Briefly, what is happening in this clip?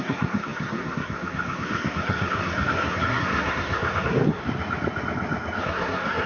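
A diesel-hauled passenger train of ex-JR Hokkaido 14-series coaches passing close by at speed.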